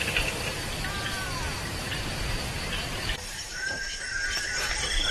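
Rural ambience with birds calling: a faint steady hiss with a gliding bird call about a second in. The background changes abruptly about three and a half seconds in, followed by a run of short, repeated whistled calls.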